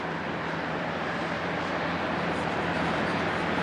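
Steady background hiss and rumble with a low, even hum, slowly growing louder.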